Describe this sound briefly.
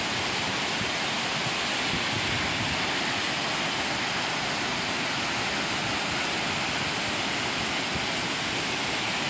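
Tortum Waterfall's water falling, a loud, steady rushing that does not let up.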